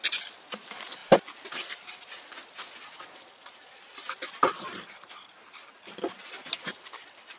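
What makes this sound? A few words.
power saw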